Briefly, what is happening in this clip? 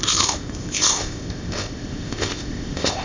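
Biting and chewing thick, hard wavy potato chips.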